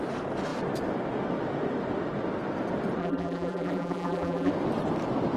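Ocean surf rushing steadily onto a sandy beach, with some wind on the microphone.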